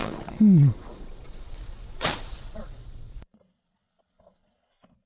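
Shotgun fire at flying ducks: the tail of one shot rolling away, a loud short sound falling in pitch just under a second in, and a second sharp shot a little over two seconds in. The sound cuts off abruptly about three and a half seconds in.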